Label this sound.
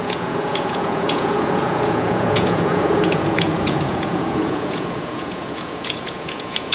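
hand gripper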